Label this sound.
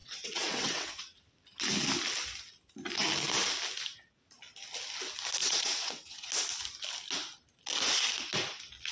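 wrapping paper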